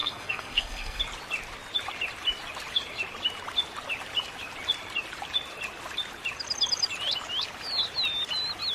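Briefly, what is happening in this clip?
Small birds chirping in a rapid, continuous chatter over a steady wash of flowing water.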